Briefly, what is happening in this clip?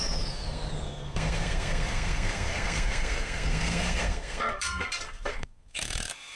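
2008 Chevy Kodiak 4500's 6.6 L Duramax V8 turbo-diesel running as the truck drives by.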